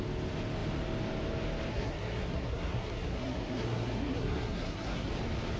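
Mercury F100 four-stroke outboard running steadily as the boat travels at speed, with the rush of water from the wake and wind buffeting the microphone.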